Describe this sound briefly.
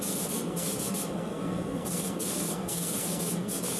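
Compressed-air spray gun spraying a thin coat of 5:1 filler primer. The gun hisses in short trigger pulls that start and stop many times, over a steady low hum.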